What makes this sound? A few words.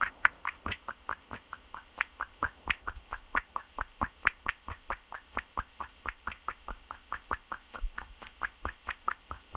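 playing card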